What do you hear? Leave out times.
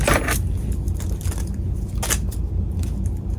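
Scissors and crinkling plastic shrink wrap around a new chainsaw recoil starter spring: faint rustling with a few sharp clicks.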